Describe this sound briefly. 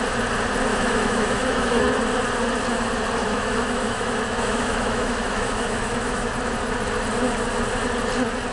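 Honey bees buzzing in a steady, dense hum at the hive entrance.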